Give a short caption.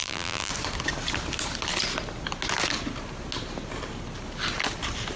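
Soft crunching and crinkling of crispy Golden Grahams S'mores Treats cereal bars being bitten and chewed in their wrappers: scattered small crackles.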